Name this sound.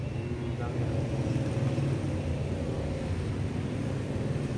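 background rumble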